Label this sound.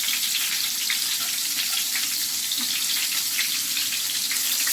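frying food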